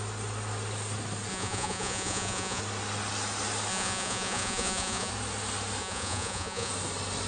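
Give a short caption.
Peterson 6700B horizontal grinder running steadily under load as it grinds mulch, its diesel power unit a deep, unbroken drone with a faint high whine above it. A wheel loader's engine mixes in while it feeds the grinder.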